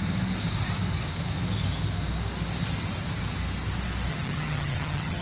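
Steady outdoor background noise with a low rumble, and a brief faint high chirp about five seconds in.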